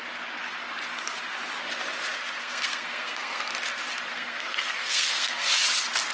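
Cardboard vinyl LP sleeve being handled: one sharp click about two and a half seconds in, then about a second and a half of rustling and scraping near the end as the sleeve is moved over the desk, above a steady background hiss.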